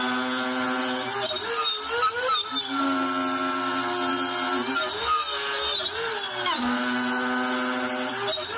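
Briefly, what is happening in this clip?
Makita trim router on a benchtop CNC machine cutting a deep offset pocket in wood with a large roughing bit, at speed setting 5. Its pitched motor whine holds steady.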